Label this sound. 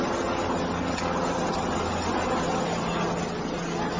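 machine hum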